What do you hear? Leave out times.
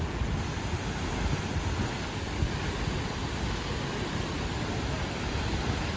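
Large waterfall in flood, a heavy muddy torrent crashing into its plunge pool: a loud, steady rush of falling water.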